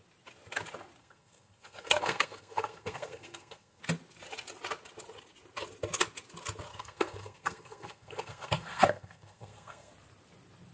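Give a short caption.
Scattered clicks, taps and rustles of hands working the plastic housing and LED board of a ceiling light and pushing wire connectors together.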